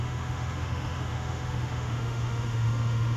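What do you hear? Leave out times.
Ford AU Falcon's 4.0-litre Intech straight-six idling steadily, with a little tick in the rockers.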